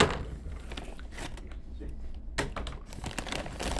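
Crinkly plastic Doritos chip bag rustling in irregular bursts as a hand rummages inside it, picking through for whole triangular chips.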